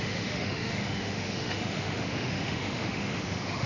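A steady low engine drone, with a couple of faint knocks over it.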